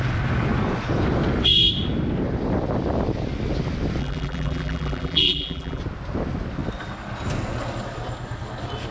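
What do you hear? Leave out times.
Motorcycle engine running steadily with wind and road noise as it rides.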